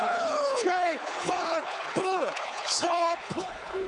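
Basketball arena crowd cheering and yelling, with excited voices swooping up and down in pitch and a few sharp knocks from the court.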